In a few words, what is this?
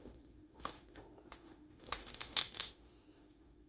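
crab eating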